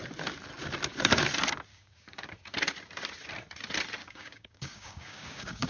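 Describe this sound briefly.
A cardboard shipping box being handled and opened, with plastic air-pillow packing crinkling and rustling and scattered knocks and scrapes, in irregular bursts.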